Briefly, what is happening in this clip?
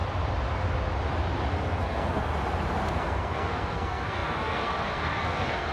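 Jet airliner engines heard from a distance on a crosswind approach and landing, over a steady low wind rumble on the microphone.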